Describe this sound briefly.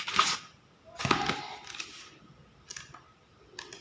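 Pages of a softcover comic book being turned by hand.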